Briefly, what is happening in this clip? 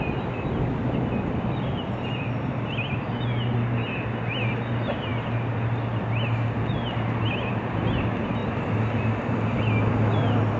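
Birds chirping repeatedly in short, quick calls over a steady background of noise and a low hum.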